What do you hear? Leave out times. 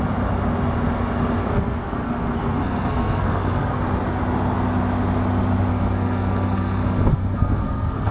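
Komatsu PC200LC-8 excavator's six-cylinder diesel engine running steadily as the upper structure swings round.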